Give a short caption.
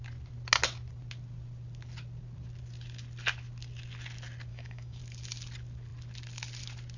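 Green and yellow foam slime squeezed and pulled apart by hand, giving a long run of soft crackling and crunching.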